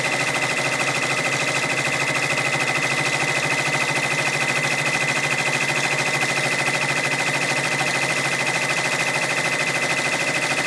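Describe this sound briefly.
Brother PR655 six-needle embroidery machine stitching steadily at full speed: a rapid, even chatter of needle strokes over a steady high hum.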